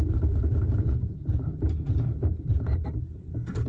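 Embroidery machine stitching a tack-down line through layered quilting fabric in the hoop, the needle running at a fast, steady rate.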